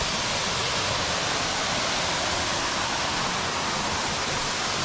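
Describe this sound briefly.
Waterfall and creek rushing, a loud steady roar of falling water, with a few dull thumps along the way.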